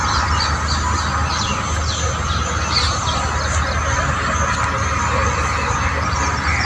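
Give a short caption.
Birds chirping and calling in scattered short notes, over a steady low rumble.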